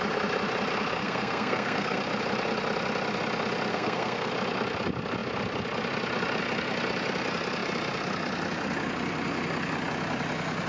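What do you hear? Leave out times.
John Deere 6910 tractor's six-cylinder diesel engine idling steadily.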